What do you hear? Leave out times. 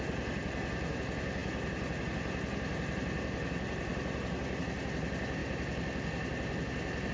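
Mobile rice mill running steadily while milling: a loud, unchanging machine noise with a fast, even low pulsing and a steady high whine on top.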